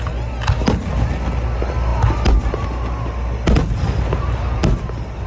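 Aerial fireworks shells bursting: about seven sharp bangs, some coming in quick pairs, over a steady low rumble.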